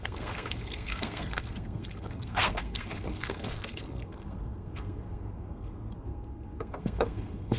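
A hooked sea robin splashing at the water's surface as it is reeled up beside the boat, in short irregular splashes with a sharper one about two and a half seconds in. Near the end it is swung out of the water with another splash.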